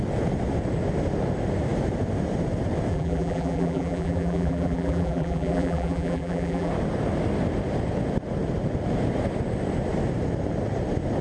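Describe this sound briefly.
Car driven hard around an autocross course, heard from a camera mounted outside the body: the engine's running is half buried under a loud, steady rush of wind on the microphone.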